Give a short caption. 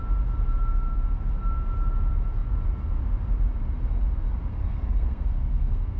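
City street ambience: a steady low rumble of passing traffic.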